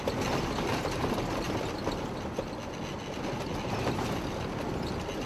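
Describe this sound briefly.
SUV driving fast on a dirt road: steady rumble of tyres on the gravel track and engine, with wind rushing over the microphone.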